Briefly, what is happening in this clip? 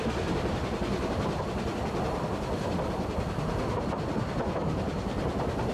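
Narrow-gauge steam train's carriages running along the track, a steady rumble and clatter of wheels on the rails heard from aboard an open carriage.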